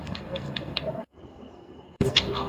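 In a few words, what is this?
parrot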